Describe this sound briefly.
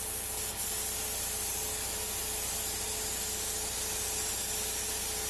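Top-cup LVLP spray gun hissing as compressed air atomises gold paint onto a motorcycle frame. The hiss runs in long passes.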